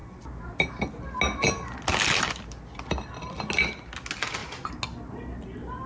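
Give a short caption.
Frozen brown rice and chicken-breast dumplings set down one by one on a ceramic plate: faint, scattered clicks and taps.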